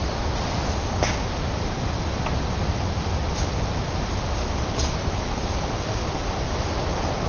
berlin wall of sound-east of flausszinsee. j.dickens160909